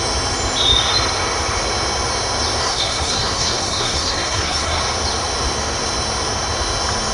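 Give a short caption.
Woodland birds singing and calling.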